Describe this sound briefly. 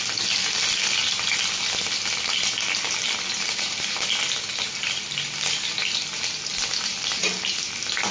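Green chillies and garlic crackling and sizzling in hot oil in a kadai.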